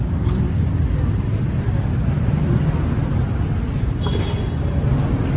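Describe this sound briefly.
Steady low rumble of road traffic on a city street.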